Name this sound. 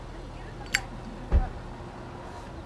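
car door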